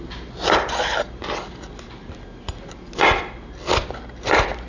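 Chef's knife dicing a tomato on a wooden cutting board: sharp knocks of the blade striking the board, one about a second in, then three in quick succession near the end.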